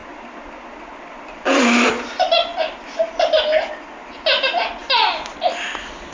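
Baby laughing in bursts of belly laughs and giggles as a man's foot presses on its belly, starting with a loud first burst about a second in.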